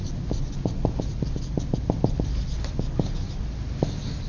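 Dry-erase marker writing on a whiteboard: faint, quick ticks and strokes of the felt tip on the board, about four a second.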